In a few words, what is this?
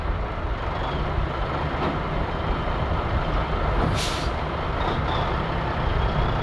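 truck engine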